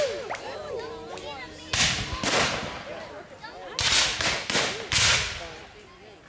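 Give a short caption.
Black-powder muskets firing blank charges in a reenacted battle: scattered sharp shots with echoing tails, about fifteen in all, some singly and some in quick clusters of three or four.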